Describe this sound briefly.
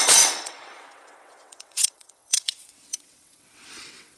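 Ruger LCP II .22 LR pocket pistol fired in five quick strings of rapid shots, about eight to ten shots per string, with hits ringing on steel targets.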